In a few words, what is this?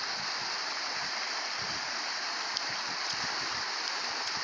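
sewage outfall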